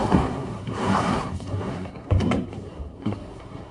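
A hard-shell suitcase being handled and packed: repeated scraping and rustling, with a few sharp knocks, the sharpest near the end.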